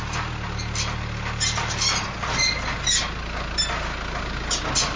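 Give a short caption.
Front-loader tractor engine running steadily, its pitch shifting a few times.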